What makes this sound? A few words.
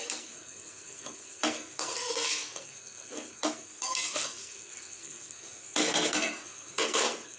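spatula and pan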